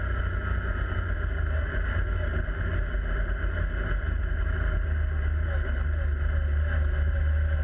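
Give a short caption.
Yamaha YXZ1000R SS side-by-side's three-cylinder engine running steadily under way, heard from inside the open cab with a heavy low rumble.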